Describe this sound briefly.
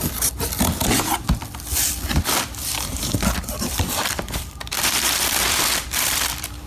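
A cardboard shipping box being opened and unpacked: packing tape slit and torn, cardboard flaps pulled back and plastic air-pillow packing crinkling. Irregular sharp clicks and scrapes.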